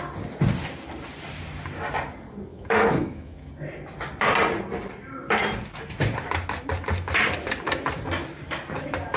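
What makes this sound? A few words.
hand mixer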